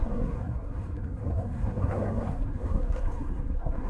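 Muffled underwater rumble of churning water, a low dull roar with the high end cut away, with faint bubble ticks: the sound of being held under after a surfing wipeout.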